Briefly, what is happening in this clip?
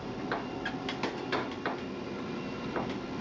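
Boat lift lowering a boat: its motor runs steadily while sharp knocks and clanks sound at uneven intervals as the lift moves.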